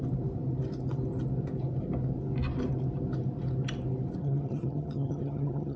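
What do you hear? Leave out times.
Person chewing food with wet mouth smacks and scattered short clicks, over a steady low hum.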